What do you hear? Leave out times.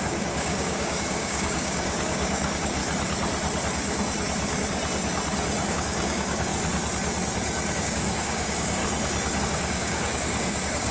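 Band sawmill running steadily, its band blade cutting lengthwise through a teak log with a loud, continuous machine noise.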